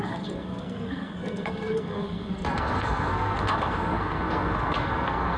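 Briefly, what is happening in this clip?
Keyboard typing under background chatter.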